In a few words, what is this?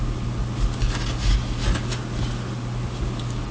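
hands handling clay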